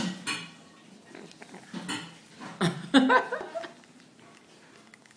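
A yellow-headed amazon parrot's beak knocking and clinking against a small ceramic coffee mug, in a few short bursts. The loudest comes a little over halfway through, together with a brief pitched, voice-like sound.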